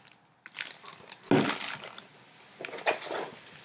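Unboxing handling noise: the plastic-bagged fish finder mount is set down with one sharp knock about one and a half seconds in, then hands rummage in the cardboard box with light taps and rustles.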